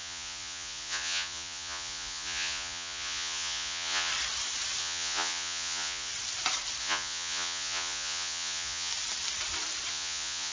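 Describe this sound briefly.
Chicken pieces, zucchini and squash sizzling steadily on a Blackstone steel flat-top griddle.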